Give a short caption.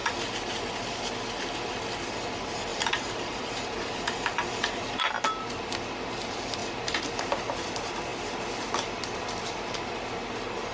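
Round aluminium cake pan being greased with a buttered paper towel: scattered light clinks and knocks of the metal pan.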